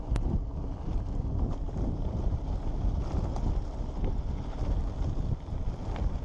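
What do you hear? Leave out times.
Wind buffeting the microphone of a handlebar-mounted camera on a bicycle riding a gravel dirt road, with the tyres crunching on the gravel underneath. A few small clicks and rattles from the bike come through.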